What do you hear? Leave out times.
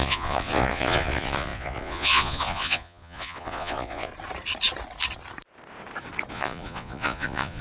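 Footsteps crunching and scraping on dry, stony shore ground, irregular and uneven, with a couple of brief pauses.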